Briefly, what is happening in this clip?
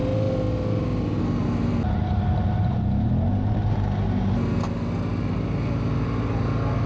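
ATV engine running under heavy load as it drags a weight-transfer pulling sled, its pitch climbing and sagging with the revs. The sound changes abruptly several times.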